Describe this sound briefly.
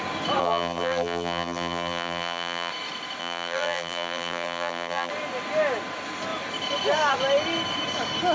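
Outdoor crowd sound at a race finish: scattered voices calling out now and then over steady background noise. A thin, steady high-pitched tone runs throughout.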